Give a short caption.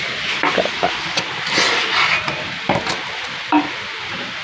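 Cassava roots being handled: about half a dozen light knocks spread out, with some soft rustling in between.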